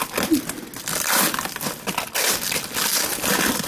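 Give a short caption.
Plastic cling wrap crinkling and tearing as hands pull it off a package, in irregular bursts of crackling.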